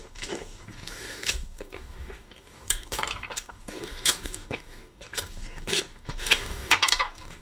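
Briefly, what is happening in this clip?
Close-miked eating of green-skinned orange wedges: wet biting, sucking and chewing of the juicy flesh, with many short sharp clicks throughout.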